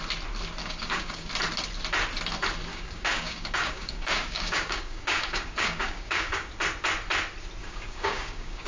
Sound effects > Other
Water dripping on my ceiling
Some water apparently dripping inside my house's ceiling, creating a river like sound. My roommate makes some noise in the beginning. Recorded with the integrated microphones on a Zoom H5, stereo settings.
dripping, h5, water